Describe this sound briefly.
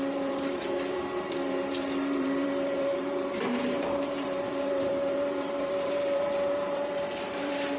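Electric motor and screw of a soap plodder running with a steady hum while it presses soap into thin noodles. A few light clicks and rattles sound over it.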